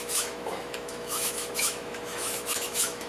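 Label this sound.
bore brush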